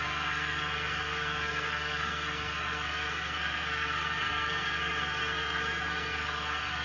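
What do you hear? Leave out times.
PM-25MV milling machine's spindle running while a CNC end mill cuts aluminium: a steady whine made of many tones.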